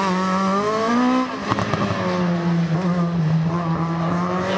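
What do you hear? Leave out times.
Audi A4 race car's engine revving hard as it accelerates and lifts through a cone slalom. Its pitch rises and falls several times.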